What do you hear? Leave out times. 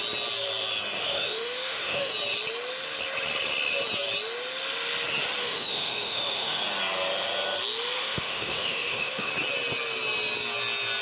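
Angle grinder grinding down the weld bead on a steel exhaust pipe, its pitch dipping and recovering again and again as the disc bites the metal.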